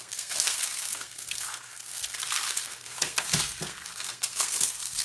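Clear plastic film on a diamond painting canvas crinkling and crackling as it is smoothed and handled by hand, with a soft thump about three and a half seconds in.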